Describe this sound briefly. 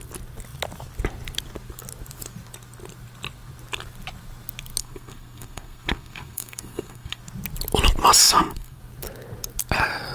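Close-miked chewing of a soft chocolate biscuit cake with banana: a run of small wet mouth clicks and smacks.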